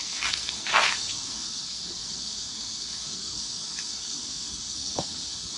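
Steady, high-pitched insect chorus, with a few scattered footsteps and small clicks, the most prominent about half a second in.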